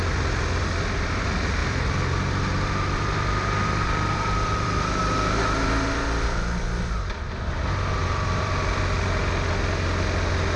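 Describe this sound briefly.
BMW R1150 GS boxer twin engine running at speed, heard on board over steady wind and road noise.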